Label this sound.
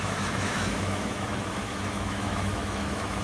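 washing machine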